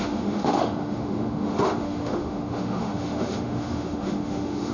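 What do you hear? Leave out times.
Steady low hum of a quiet room, broken by a few light clicks and knocks.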